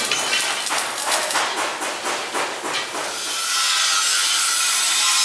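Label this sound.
metalwork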